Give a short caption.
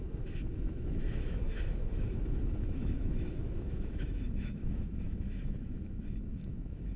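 Airflow buffeting a stick-mounted camera's microphone in paraglider flight: a steady, loud rumbling wind noise.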